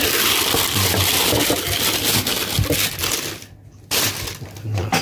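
Packing material crinkling and rustling as it is handled and pulled out of a cardboard box, stopping briefly about three and a half seconds in before starting again.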